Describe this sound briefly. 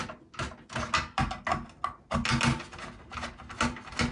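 Phillips screwdriver clicking and scraping in the screws that hold down a CPU heatsink-fan cooler, with knocks as the cooler and metal PC chassis are handled. The clicks run irregularly.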